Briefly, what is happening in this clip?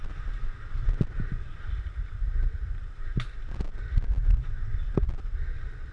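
Inline skate wheels rolling over promenade paving: a steady low rumble broken by sharp clicks at irregular intervals.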